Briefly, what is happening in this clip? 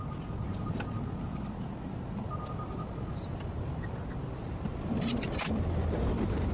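Sharp clicks and knocks of a plastic fiber terminal box being handled and pressed onto a wooden pole.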